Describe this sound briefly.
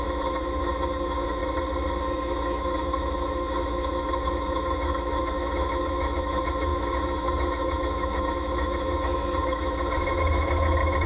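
Knee-type milling machine running, its spindle driving a face-milling cutter across a cast-iron machine part: a steady mechanical hum with several fixed tones.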